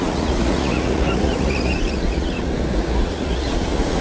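Ocean surf breaking and washing up a sandy beach, a steady loud rush, with wind buffeting the microphone.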